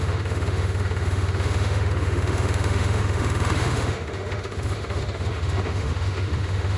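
Mahindra tractor's diesel engine running steadily with a deep, even hum, heard from the driver's seat; it eases off a little about three and a half seconds in.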